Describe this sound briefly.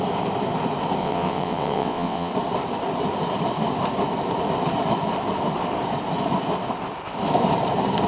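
HO-scale model coal hopper cars rolling along the track.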